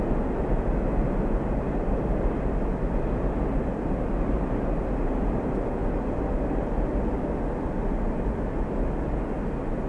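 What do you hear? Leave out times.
Train running along, a steady, dense low rumble with no breaks.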